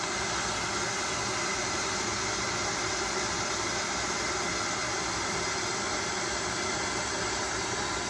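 Steady room background noise: an even hiss over a low rumble, unchanging, with no distinct events.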